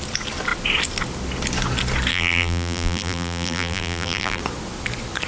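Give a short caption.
Russian Blue cat eating soft canned pâté close up: wet chewing, smacking and mouth clicks, quick and irregular.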